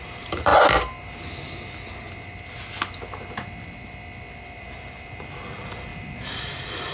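A short, loud blast of noise about half a second in, then a soft breathy hiss lasting about a second near the end as a man blows out smoke.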